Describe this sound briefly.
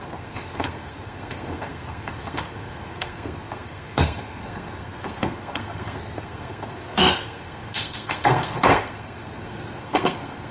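Hand tools and wiring worked at a metal electrical junction box.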